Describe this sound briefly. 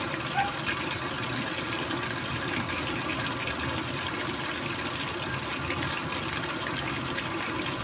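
Breaded chicken fillets deep-frying in hot oil in a stainless-steel pot: a steady sizzling crackle of the oil bubbling around the submerged meat.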